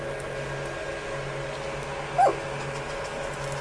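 One short, high yelp that rises sharply in pitch, about two and a half seconds in, over a steady low hum.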